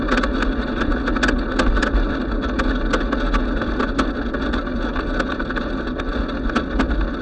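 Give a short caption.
Steady wind rush and bicycle tyre noise on asphalt, picked up by a bike-mounted camera's microphone, with many small rattling clicks.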